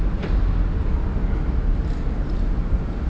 Brussels, Rue Capouillet, résidence Cassiopée
Saint-Gilles, Belgium, September 2011